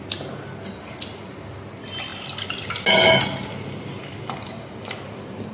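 A hand stirring thick gram-flour batter in a stainless-steel pot: faint wet stirring sounds and small clicks, with one loud, ringing metallic clank of the steel pot a little past the middle.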